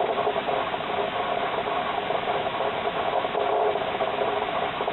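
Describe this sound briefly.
Steady background noise: a muffled hiss with faint, irregular rustling and no clear source.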